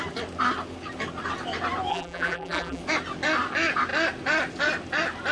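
A flock of domestic ducks quacking, with many short calls overlapping. About halfway through the quacks come in a quicker, steadier run.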